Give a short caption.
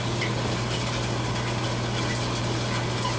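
Aquarium filtration running: a steady wash of moving water over a low, steady hum.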